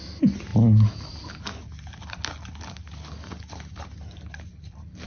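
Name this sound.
dog chewing toy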